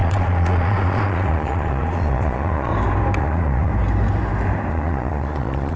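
Jet airliner engines rumbling with a steady whine, the sound fading gradually; the whine dies out about halfway through.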